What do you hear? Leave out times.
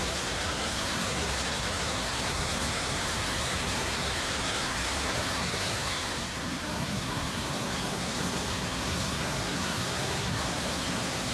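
Stanley Falls, a waterfall plunging into a narrow rock gorge with whitewater churning below.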